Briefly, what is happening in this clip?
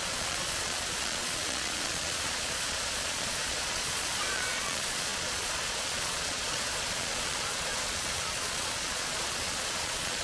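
Shiraito Falls, thin streams of water spilling over a wide rock face, making a steady, even rush of falling water.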